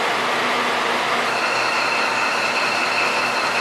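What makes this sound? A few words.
diesel locomotive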